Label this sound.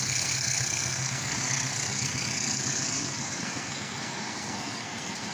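passenger train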